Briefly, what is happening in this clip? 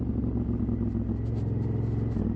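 Honda Africa Twin CRF1000L's parallel-twin engine running while riding on gravel, its revs stepping between gears and climbing in a few sweeps as the bike accelerates.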